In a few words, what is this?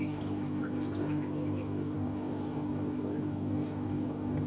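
dishwasher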